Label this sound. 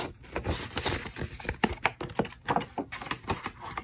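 paper money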